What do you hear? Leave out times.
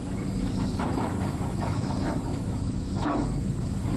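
Insects chirring steadily in the background.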